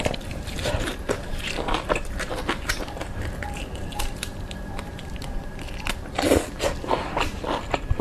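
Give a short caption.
Close-miked eating of spicy braised beef ribs: biting, chewing and crunching, with the meat pulled apart by gloved hands.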